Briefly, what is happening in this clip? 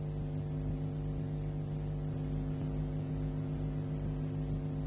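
Steady electrical mains hum with a stack of even overtones, unchanging throughout.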